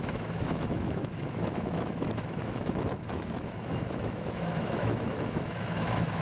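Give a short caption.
Sikorsky CH-53 heavy transport helicopter hovering and lifting a slung vehicle load: loud, steady rotor and turbine noise with a low steady hum and a thin high turbine whine on top.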